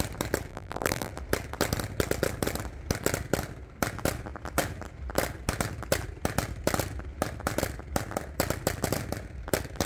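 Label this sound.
fireworks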